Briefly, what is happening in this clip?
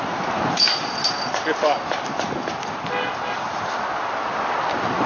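Strong, steady wind noise throughout.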